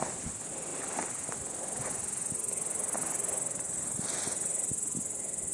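Grasshoppers chirring: a steady, high, unbroken insect buzz, with faint rustles underneath.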